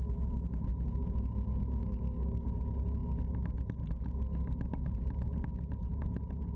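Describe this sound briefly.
Can-Am Outlander 650 ATV's V-twin engine running while the quad is ridden, its pitch rising and falling with the throttle over a heavy low rumble.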